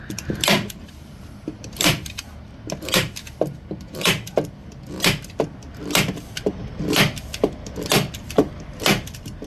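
Manual staple gun firing staples through leather covering into a wooden speaker box: a sharp snap about once a second, around ten in all, with fainter clicks in between.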